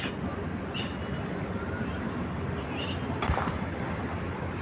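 A large stone block thrown down onto the ground, landing with one sharp impact about three seconds in, over a steady outdoor background with a few faint bird chirps.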